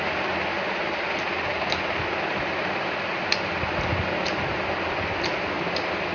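Light, scattered clicks and taps of fingers picking at chicken pieces in a small steel bowl of curry, over a steady background hiss.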